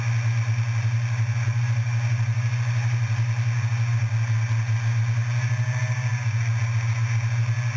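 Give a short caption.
Small drone's propellers and motors buzzing steadily and very loud, as heard from the camera riding on the drone.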